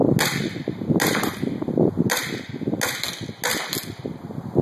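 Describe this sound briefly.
Airsoft pistol firing BBs, about two dozen sharp cracks in irregular runs of two to four shots fired in quick succession, with short pauses between runs.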